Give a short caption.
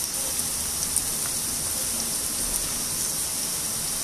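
Diced yellow bell pepper, spring onion and garlic sizzling in hot oil in a frying pan: a steady, even hiss with a few faint pops.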